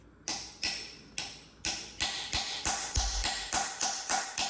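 Hammer tapping a metal wedge-type separator tool into the sealant seam between the Porsche 987 engine's sump cover and the case, to break the seal. There are about fourteen sharp strikes, roughly three a second, each with a brief metallic ring.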